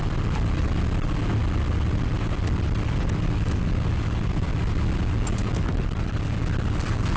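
Loud, steady low rumble and hiss from a faulty microphone setup, running with no let-up and no speech over it. A few faint clicks stand out.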